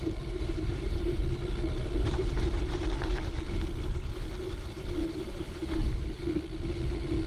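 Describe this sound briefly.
Cyclocross bike riding along a hard-packed forest trail: a steady tyre hum over a continuous low rumble from the bike running over the ground, with a few light knocks.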